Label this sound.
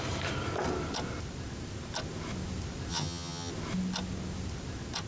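clock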